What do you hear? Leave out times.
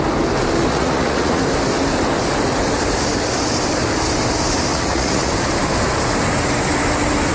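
Heavy wind roar on a camera mounted outside a car at highway speed, with a faint engine note climbing slowly underneath as the cars accelerate.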